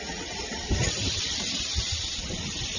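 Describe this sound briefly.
Bag-on-valve aerosol can filling and crimping line running: a steady hiss over uneven low mechanical noise.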